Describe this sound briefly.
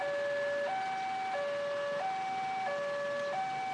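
Railway level-crossing warning alarm sounding a two-tone hi-lo signal.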